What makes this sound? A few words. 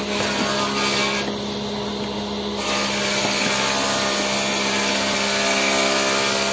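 power tool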